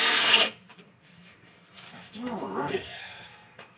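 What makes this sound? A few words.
drill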